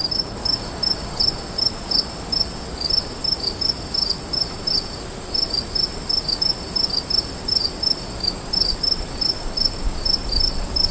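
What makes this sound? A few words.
insect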